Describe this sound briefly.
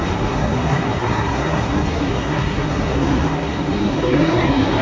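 Airbus A330-300 jet engines at taxi power: a steady rumble with a low hum.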